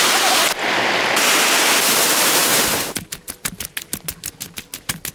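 Steady rushing hiss that cuts off and changes abruptly twice, then stops about three seconds in and gives way to rapid, even clicking, about eight clicks a second.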